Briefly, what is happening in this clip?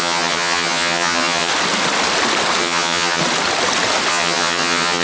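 Glass lampworking bench torch flame hissing steadily.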